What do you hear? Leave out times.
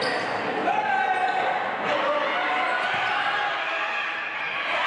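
Live game sound in a school gymnasium: a basketball bouncing on the hardwood court, with spectators' voices and shouts around it.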